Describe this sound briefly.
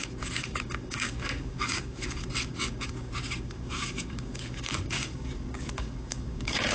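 Sharpie marker writing on brown paper wrapping: a run of short scratchy strokes as the felt tip moves across the paper.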